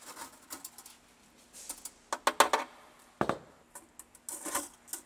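Hands working at a workbench: scattered light clicks, knocks and rustles as nitrile gloves are pulled from their box and small metal parts and a paper shop towel are handled, with a few sharper knocks in the second half.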